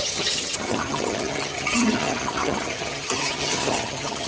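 A wooden spoon stirring rice, lentils and vegetables in a pot of water: liquid sloshing, with scattered light knocks against the metal pot.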